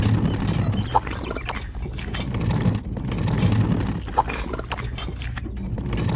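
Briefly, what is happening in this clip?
Wet concrete slopping and sliding out of a small plastic toy wheelbarrow in several pours, each a short swell of wet, low noise, with light plastic clicks and knocks between them.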